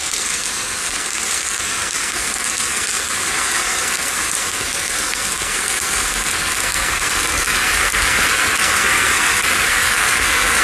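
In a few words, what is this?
waves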